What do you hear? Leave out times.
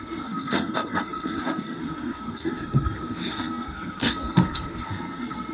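Pencil point scratching on paper in quick, short, irregular strokes, faint throughout, as small texture marks are drawn.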